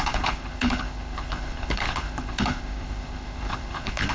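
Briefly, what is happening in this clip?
Acorn Electron keyboard being typed on.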